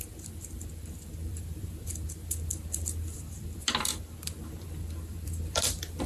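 Light scattered clicks and taps of tiny plastic pebbles and a miniature plastic pot being handled, a wooden pick pressing the pebbles into place. Two sharper clicks come about three and a half and five and a half seconds in, over a low steady hum.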